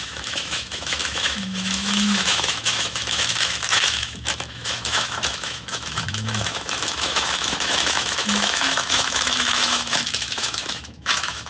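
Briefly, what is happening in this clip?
Small clear plastic bags of diamond-painting drills crinkling and rustling as they are handled and shuffled, with brief louder crackles.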